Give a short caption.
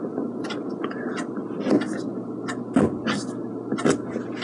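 Small pliers and a clock balance wheel being handled, with a few sharp metal clicks.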